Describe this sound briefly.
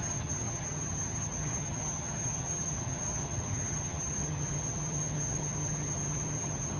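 Night insects trilling in one steady, unbroken high-pitched note, over a faint low rumble.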